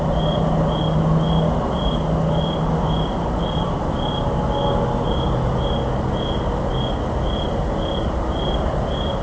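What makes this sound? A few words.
cricket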